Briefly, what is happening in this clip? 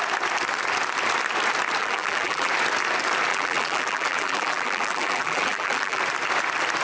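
Audience applauding, a dense, unbroken clapping that holds at a steady level throughout.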